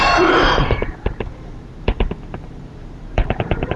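A breath out, then a stylus tapping on a tablet's glass screen as it dots in a curve: scattered faint taps, then a quick run of about eight taps a second near the end.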